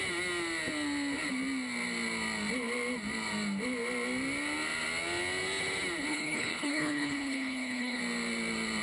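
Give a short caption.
Kawasaki motorcycle engine of a Fiat 500 race car, heard from inside the cockpit, revving hard and repeatedly rising and falling in pitch, with sharp drops as the driver shifts or lifts for bends.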